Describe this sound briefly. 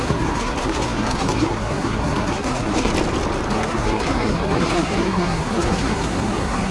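Steady riding noise from a 2000 W DIY e-bike under way.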